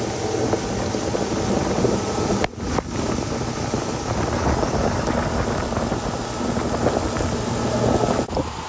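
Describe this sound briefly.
Wind buffeting the microphone of a boat running fast across a lake, over the steady run of the boat's engine and the hull pushing through chop.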